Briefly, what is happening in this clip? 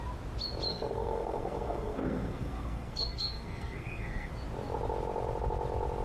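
Ex-battery hens purring.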